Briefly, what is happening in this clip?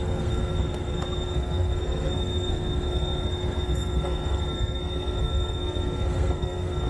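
Loud, steady industrial machinery drone: a deep rumble with several steady whining tones over it, unchanging throughout.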